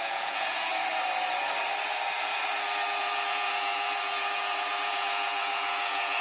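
Steady whirring hiss with a faint hum, unchanged whether or not the rod is arcing, typical of a stick welding machine's cooling fan running.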